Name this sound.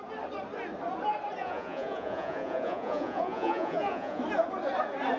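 gunshots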